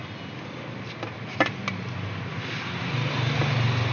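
A motor vehicle passing on the road, its engine hum and tyre noise growing louder from about halfway through. There is a sharp clink about one and a half seconds in.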